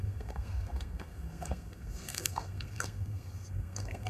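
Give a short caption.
A dog chewing a raw carrot, with irregular crunches and bites, over a steady low rumble.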